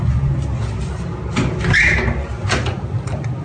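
Sanki bathroom exhaust fan running with a steady low hum. About halfway through, a few short sharp rustles and knocks sound over it, the loudest about two seconds in.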